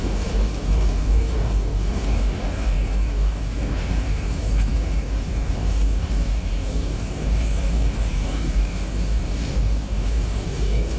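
Freight train cars (tank cars and covered hoppers) rolling past close by: a loud, steady rumble of steel wheels on rail.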